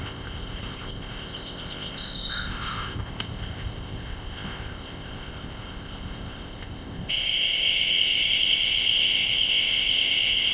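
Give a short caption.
Insects buzzing steadily in the daytime woods.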